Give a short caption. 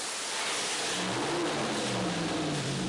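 Twin-turbocharged 427 cubic-inch LS V8 on an engine dyno at high revs under load, a loud, dense rush of engine noise.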